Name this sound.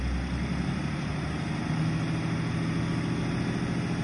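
truck engine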